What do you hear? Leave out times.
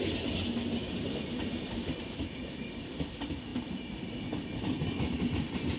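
Indian Railways passenger coaches rolling past at close range, wheels clattering over the rail joints in a steady clickety-clack.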